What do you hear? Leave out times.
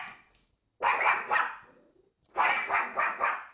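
Pomeranians barking.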